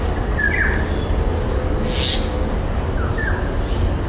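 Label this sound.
bird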